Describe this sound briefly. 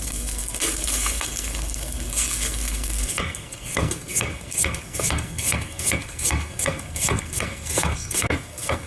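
A cleaver chopping carrots and cucumber on a wooden cutting board.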